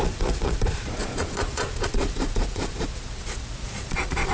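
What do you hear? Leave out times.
Steel dip-pen (G-pen) nib scratching across paper in quick hatching strokes.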